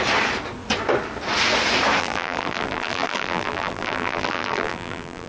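Brown wrapping paper rustling and crinkling as it is pulled off a framed picture, in uneven scrunches that fade out about five seconds in.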